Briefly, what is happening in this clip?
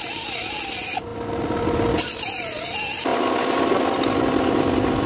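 Angle grinder cutting metal.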